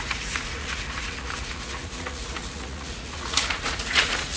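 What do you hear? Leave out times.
Handling noise from a sheet of printed paper being held and moved.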